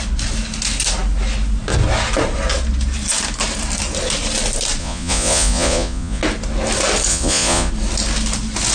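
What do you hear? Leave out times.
Shrink-wrap film on an LP record sleeve being slit with a folding knife and pulled off, the plastic crinkling and tearing in irregular crackles and clicks.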